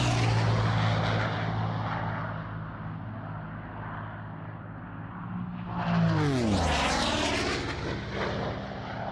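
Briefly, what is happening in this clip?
Aircraft flying past close by.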